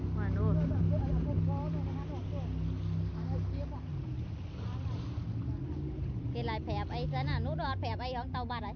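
Jet boat engine running with a steady low drone that eases off about four seconds in. Near the end, loud high-pitched voices rise over it.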